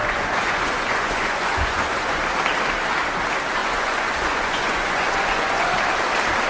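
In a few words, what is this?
audience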